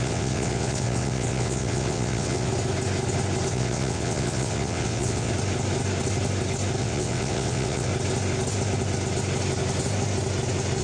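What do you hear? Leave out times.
2008 Arctic Cat F570's fan-cooled two-stroke twin engine idling steadily at about 1,500 rpm.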